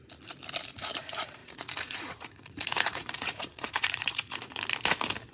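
Foil wrapper of an Upper Deck 2021-22 Series Two hockey card pack being torn open and crinkled by hand, a dense run of sharp crackles with a brief pause about halfway.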